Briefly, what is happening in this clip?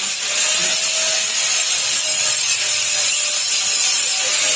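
Power tool grinding stainless steel: a loud, steady hissing rasp over a motor whine that wavers in pitch, starting abruptly.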